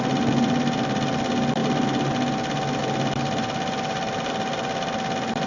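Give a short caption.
Film projector running: a steady mechanical whirr with a constant high hum and hiss, unchanging throughout.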